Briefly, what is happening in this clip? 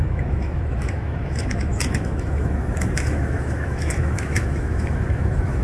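Two street cats crunching dry kibble from a thin plastic tray, with scattered small crunches and clicks over a steady low rumble.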